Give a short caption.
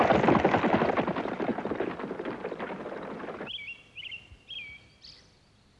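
Hoofbeats of a horse galloping away, fading as it goes.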